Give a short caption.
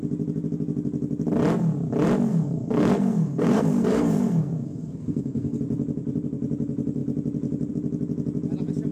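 Yamaha R3's parallel-twin engine with a short replica Yoshimura Alpha slip-on exhaust, idling steadily.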